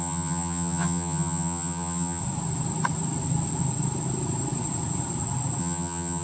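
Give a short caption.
Steady outdoor ambience: a continuous high-pitched insect drone over a low steady rumble.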